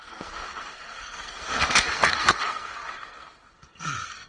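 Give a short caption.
Windsurf board planing through chop: a steady rush of wind and water around the board and rig.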